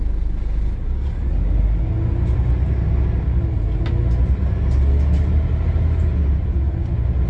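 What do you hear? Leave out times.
Scania bus engine and drivetrain heard from inside the passenger saloon while under way.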